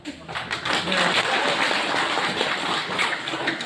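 A crowd clapping: a dense patter of many hand claps that starts about a third of a second in and grows fuller about a second in.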